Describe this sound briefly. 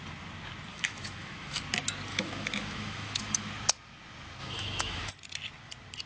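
Hen's eggs being cracked one after another by tapping them with a knife, many sharp clicks and clinks of knife on shell and against a steel pot, over a low background murmur.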